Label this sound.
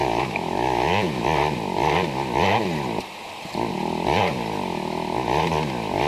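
motorcycle engine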